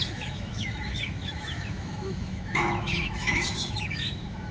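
Birds chirping in many short, quick calls over a steady low background hum, with a brief louder sound a little under three seconds in.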